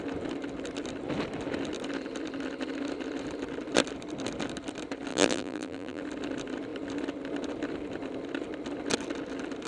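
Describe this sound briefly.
Steady rolling noise of a road bike in a group ride at about 23 mph: tyres on asphalt, drivetrain whir and wind, heard through a Contour HD action camera on the rider.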